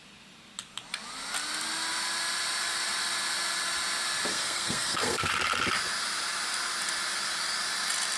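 A few plastic clicks as the battery connector is plugged into the RC car's wiring. A small electric cooling fan then spins up, rising in pitch, and settles into a steady whirr. About five seconds in there is a brief, louder rattling burst lasting under a second.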